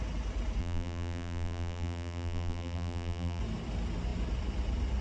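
Steady road-traffic noise: vehicle engines idling and running, with a low rumble.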